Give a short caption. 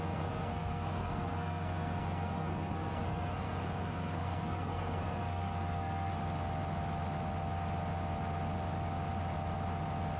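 Buckeye Dream Machine powered parachute's engine and propeller running steadily in cruise flight, a constant drone heard on board.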